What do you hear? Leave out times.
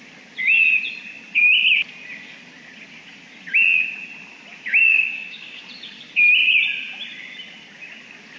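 A songbird singing.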